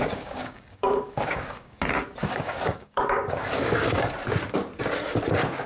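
Hands unpacking a cardboard box: irregular scraping, rustling and knocking of cardboard dividers and packed parts being lifted out.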